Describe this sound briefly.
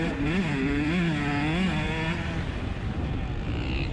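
2022 Husqvarna TC 125's two-stroke single-cylinder engine under riding, the throttle worked on and off so the pitch keeps rising and falling.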